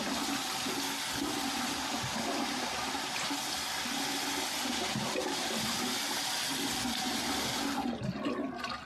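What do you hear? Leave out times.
Bathroom sink faucet running steadily into the basin.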